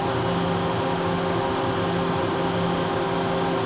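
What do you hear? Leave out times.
Ohtori FTV-500HV 5-axis machining center milling a wheel-shaped metal part under coolant spray: a steady hiss with a low, even hum.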